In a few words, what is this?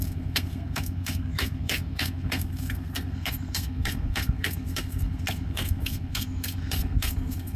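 wet mud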